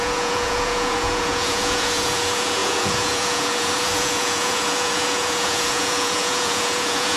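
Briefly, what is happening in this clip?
Glass bead media blasting in a benchtop blast cabinet: the blast gun's compressed air hisses steadily, stronger and weaker in stretches as the gun is worked.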